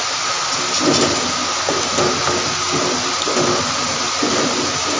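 A spatula stirring and scraping through pumpkin curry in an unglazed clay pot, soft repeated strokes about two a second, as the curry is fried down in oil. A steady low hum runs underneath.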